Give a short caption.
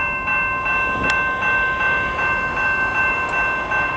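Railroad crossing signal bell ringing in a steady, even rhythm over the rumble of freight cars rolling past.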